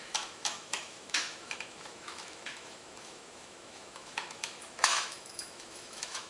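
Small screwdriver ticking and clicking on the screws of a Sony Vaio VGN-SR190 laptop's plastic RAM cover as they are backed out: a run of light clicks, then a louder cluster of clicks about five seconds in.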